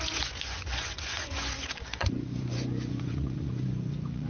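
A knife sawing through a plastic food wrapper on a wooden cutting board, with scratchy strokes and crinkling for about two seconds, then a sharp click. After that a steady low hum continues.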